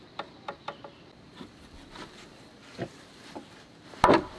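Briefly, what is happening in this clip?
Wooden mallet pounding a timber crossbeam down onto an upright post.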